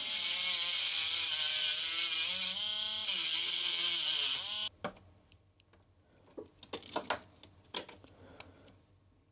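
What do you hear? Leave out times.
Small handheld rotary tool with a thin cut-off disc grinding into the plastic casing of a real-time clock chip. The motor's whine dips and recovers again and again as the disc bites.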